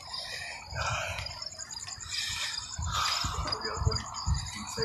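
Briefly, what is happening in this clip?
High, fast, evenly pulsing chirping in the background, over the rustling and low thuds of someone walking with the phone.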